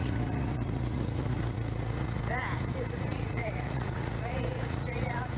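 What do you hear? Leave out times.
A 2012 Polaris Sportsman 500 ATV's single-cylinder four-stroke engine running steadily under way.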